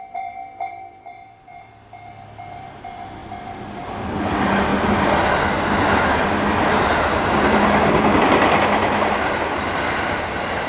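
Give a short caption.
A Japanese level-crossing warning bell rings in a steady, even clang.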